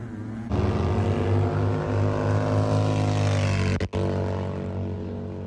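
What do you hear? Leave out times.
Motorcycle engines: first an engine revving up and down.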